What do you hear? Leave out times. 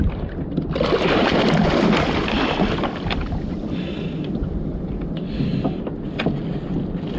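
Wind buffeting the microphone and water washing against a fishing kayak's plastic hull on open ocean.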